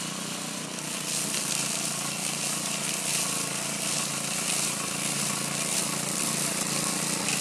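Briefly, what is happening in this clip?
Small engine of a walk-behind rotary mower running steadily while cutting tall grass, a fast even pulsing hum.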